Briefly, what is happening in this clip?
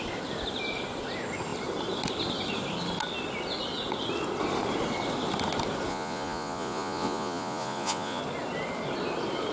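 Woodland birds singing and calling over a faint steady background hiss, with a few sharp clicks scattered through.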